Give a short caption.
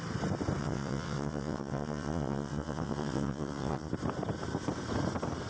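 Motorcycle engine running steadily while riding along a road, mixed with rough wind rush on the microphone.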